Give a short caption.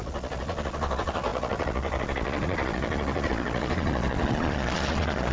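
A 3-foot narrow-gauge steam locomotive working a train.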